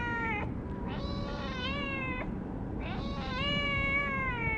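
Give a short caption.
Tortoiseshell cat meowing at a person.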